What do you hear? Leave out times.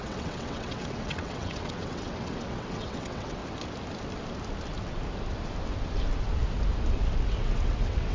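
Steady rain falling, with scattered ticks of individual drops.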